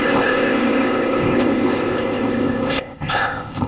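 A struck piece of a drum kit ringing out with a steady pitched tone and overtones, fading slowly, then cut off abruptly about two and a half seconds in.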